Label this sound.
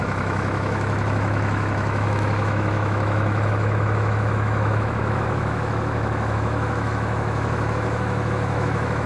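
tractor engine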